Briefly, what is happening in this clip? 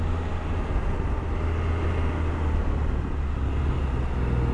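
Motorcycle engine running under way, its pitch repeatedly rising and falling with throttle and gear changes, over a steady rush of wind noise.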